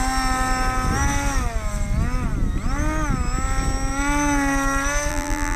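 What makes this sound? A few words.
RC plane motor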